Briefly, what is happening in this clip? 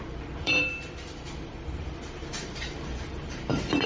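Lid of an enamelled cast-iron Dutch oven clinking against the pot.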